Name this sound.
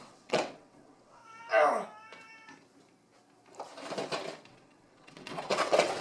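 cat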